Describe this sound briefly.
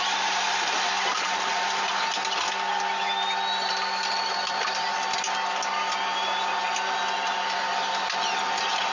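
Oslo metro train running along the track: a steady mechanical hum with a few held tones, broken by a stream of sharp clicks and knocks from the wheels on the rails.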